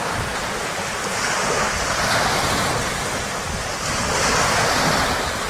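Sea waves washing in a steady rush that swells and eases every couple of seconds, with wind buffeting the microphone.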